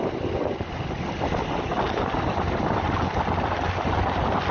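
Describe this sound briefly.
Motorbike running steadily under way.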